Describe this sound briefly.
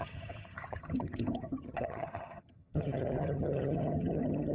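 Diver breathing through a scuba regulator underwater: hissing inhalations with a faint whistle alternate with loud rumbling, bubbling exhalations, about five breath cycles.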